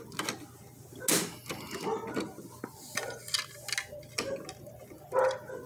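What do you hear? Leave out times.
Irregular plastic clicks and clatter from a toy side-loader garbage truck being handled, its blue bin and red lift arm moved and knocked against the body.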